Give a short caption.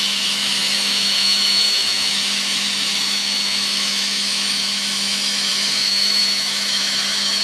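CNC milling machine's spindle running with a steady high whine while an end mill cuts around the outline of a wooden instrument panel, over an even hiss of cutting.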